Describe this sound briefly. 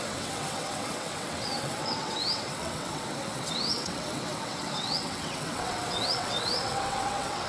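A sunbird calling.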